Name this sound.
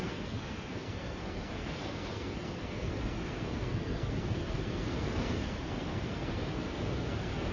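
ocean waves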